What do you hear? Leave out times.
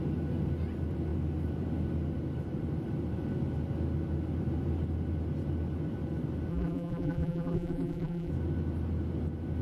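Steady cabin noise inside a jet airliner in flight, heard from a window seat over the wing: the engines and the airflow past the fuselage make a constant low rumble with a few faint steady tones above it.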